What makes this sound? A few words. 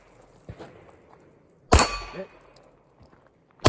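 gunshot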